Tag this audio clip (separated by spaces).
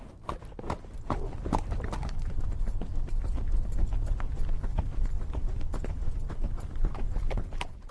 carriage clop field-recording gallop hooves horse horses